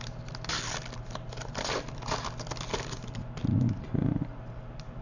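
Foil wrapper of a Panini Pinnacle hockey card pack crinkling and tearing as it is pulled open, in several short crackling bursts over the first three seconds, followed by quieter handling of the cards.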